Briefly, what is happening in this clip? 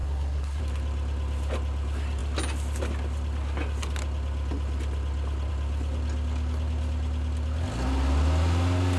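Mercedes car engine idling steadily.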